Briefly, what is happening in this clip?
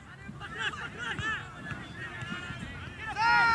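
People shouting: faint chatter.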